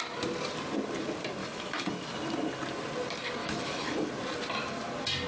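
Hot water poured from a steel jug into a large metal pot of rava roasted in oil, the mixture hissing and bubbling as the water goes in. A long steel ladle knocks and scrapes against the pot now and then, with the loudest knocks near the end.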